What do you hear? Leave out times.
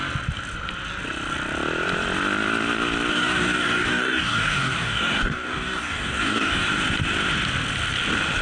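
Motocross dirt bike engine revving hard and backing off again and again as it is ridden, its pitch rising through the gears several times, with frequent short knocks and rattles from the bike over the ruts.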